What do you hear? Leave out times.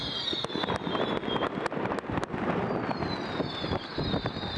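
Large fireworks display: a dense, continuous barrage of shell bursts and crackling bangs.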